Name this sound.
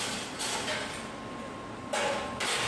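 dishwasher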